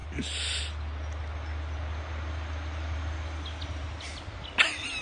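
A dog wading in a shallow, stony river, with a short splash about five seconds in, over a steady low rumble.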